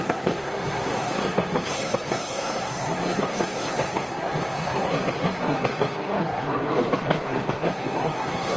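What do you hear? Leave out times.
JR Freight container wagons rolling past close by: a continuous clatter of wheels over rail joints, with a high wheel squeal that comes and goes.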